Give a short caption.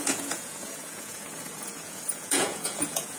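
Metal ladle knocking and scraping against a metal kadai as leaves and garlic are stirred.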